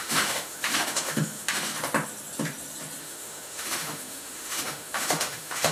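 A cat scratching and digging in cat litter in a plastic toilet-training tray set on a toilet seat: a string of short, scratchy rustles at irregular intervals.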